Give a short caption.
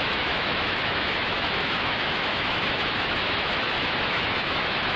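Loud, steady, static-like hiss picked up by the tiny microphone of a lighter spy camera riding on a flying toy helicopter. It drowns out everything else and does not change.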